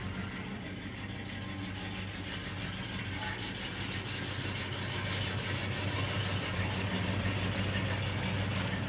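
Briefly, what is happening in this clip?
1970 Chevrolet Chevelle's V8 running at a steady idle, heard at the exhaust with a deep, even rumble.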